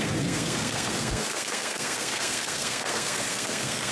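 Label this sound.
thunderstorm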